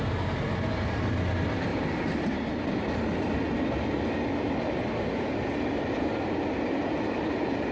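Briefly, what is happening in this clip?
Class 66 diesel-electric locomotive, with its two-stroke V12 engine, passing close with a loud low engine note.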